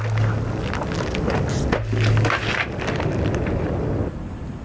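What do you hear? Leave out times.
Car tyre rolling slowly over liquid-filled plastic pouches on asphalt.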